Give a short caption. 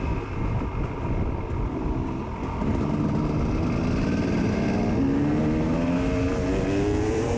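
Enduro dirt bike engine revving as it rides, its pitch climbing in repeated rising sweeps and dropping back between them, over a heavy low rumble.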